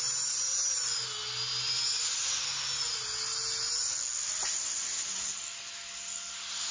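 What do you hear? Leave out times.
Angle grinder with a sanding disc running against a pine tabletop, its high motor whine wavering continuously as the disc is pressed and moved over the wood.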